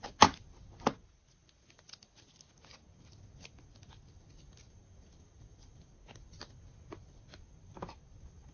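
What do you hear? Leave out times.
Glossy slime being mixed and squished.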